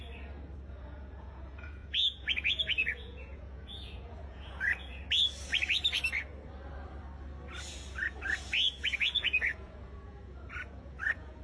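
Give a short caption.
Red-whiskered bulbul singing.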